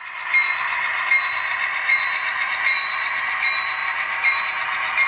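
HO scale model train led by a GP38-2 diesel locomotive running slowly on the track with a steady mechanical hum, mostly mid and high pitched. A short ringing tone repeats about every three-quarters of a second.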